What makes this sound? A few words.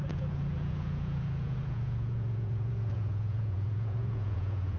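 UTV engine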